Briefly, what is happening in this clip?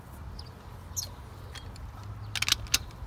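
Hand ratchet on an extension clicking as the exhaust manifold nuts are worked loose.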